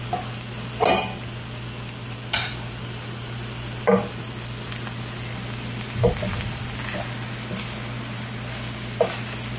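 Rice noodles and instant noodles with vegetables frying in a pan with a faint steady sizzle, while a cooking utensil stirs them, knocking or scraping against the pan about five times. A low steady hum runs underneath.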